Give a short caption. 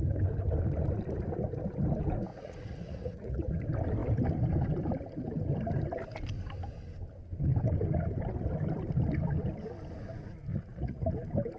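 Muffled underwater sound recorded in the sea.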